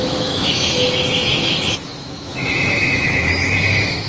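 Insects trilling in long, steady trills; one trill stops about two seconds in and, after a brief hush, a slightly lower-pitched trill starts.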